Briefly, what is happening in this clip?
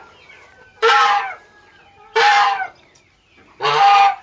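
Poultry calling in a steady rhythm.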